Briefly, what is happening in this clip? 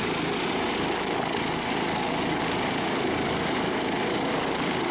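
Eurocopter EC135 helicopter with a shrouded fenestron tail rotor lifting off and hovering low. Its twin turbine engines, main rotor and fenestron make a loud, steady running noise with a whine in it.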